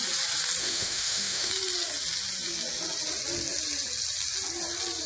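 Chicken breast sizzling steadily in a hot ridged grill pan, with faint voices in the background.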